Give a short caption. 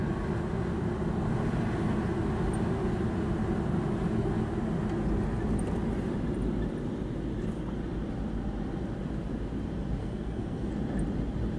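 Car being driven along a road, heard from inside the cabin: a steady hum of engine and tyre noise.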